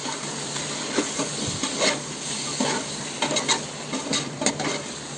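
Chicken gravy sizzling in an open aluminium pressure cooker while a spoon stirs it, with irregular scrapes and clicks of the spoon against the pot.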